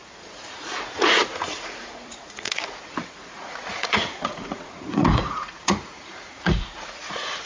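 Hand handling car seat upholstery: a brief rub about a second in, then a string of soft clicks and knocks against the seat and headrest, the loudest a dull thump a little past five seconds.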